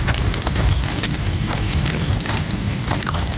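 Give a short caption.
Street dogs crunching biscuits: scattered short, crisp crunches throughout, over a steady low rumble.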